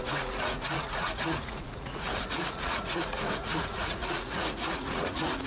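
Hand saw cutting through a tree trunk in steady back-and-forth strokes, about three a second.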